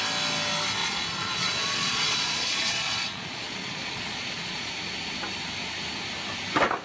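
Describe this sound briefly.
Table saw ripping a thick rough-sawn wood slab: a dense, steady cutting noise.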